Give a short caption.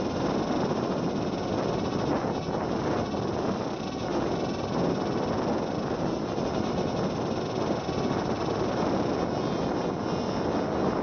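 Steady whir of the PowerUp FPV paper airplane's small electric motor and propeller in flight, mixed with rushing air, heard through a tiny camera mounted on the plane.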